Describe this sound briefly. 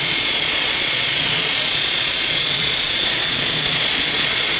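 Esky Belt CPX electric RC helicopter in flight, its motor, gears and rotors giving a steady high-pitched whine that wavers slightly in pitch as it manoeuvres.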